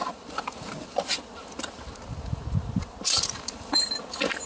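A few faint, sharp clicks and light clinks, spaced irregularly, one of them ringing briefly.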